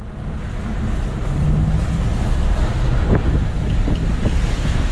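A car running, heard from inside the cabin as a steady low rumble with wind buffeting the microphone. It swells up at the start, and there is a single sharp click about three seconds in.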